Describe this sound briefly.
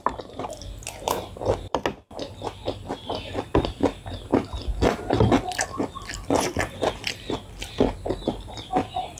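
Close-miked mouth sounds of a person eating.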